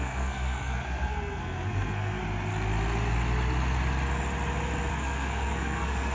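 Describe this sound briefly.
Diesel tractor engines straining under heavy load as two tractors chained together pull against each other in a tug-of-war.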